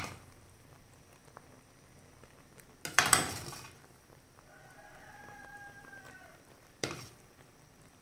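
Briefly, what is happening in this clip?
Metal spoon knocking and scraping against the rim of a stainless steel pot while foam is skimmed off boiling jam. There are several sharp knocks.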